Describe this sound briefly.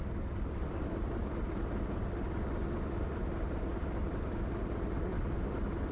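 U650 tractor's four-cylinder diesel engine running at a steady, unchanging speed: a constant low drone.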